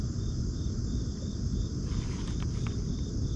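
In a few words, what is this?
insect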